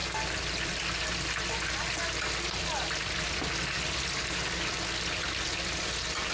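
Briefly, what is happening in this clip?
Hot oil in a wok sizzling and crackling steadily as pieces of braised duck deep-fry, over a steady low hum, with a few light clicks.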